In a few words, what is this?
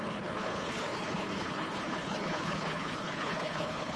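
truck engine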